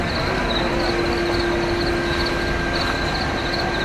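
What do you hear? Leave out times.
Outdoor night-time city ambience.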